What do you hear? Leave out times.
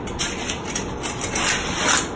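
A foil-lined baking tray handled with oven mitts: scattered light rustles of aluminium foil and small clicks and clinks of the pan.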